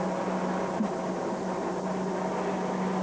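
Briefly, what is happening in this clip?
Steady hum and rushing noise inside a moving aerial tramway car riding its cable.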